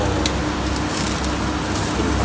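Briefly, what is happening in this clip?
Steady low hum and rush from a commercial gas yakitori grill with charcoal burning in it, running at medium heat, with a few faint clicks.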